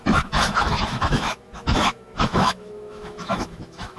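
A person panting hard in loud, uneven gasps while straining to shove a boulder.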